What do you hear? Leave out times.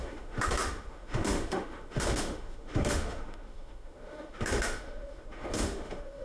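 A motorcycle's kick-starter being stamped over and over, cranking the engine with the spark plug removed. Each stroke is a sharp clunk.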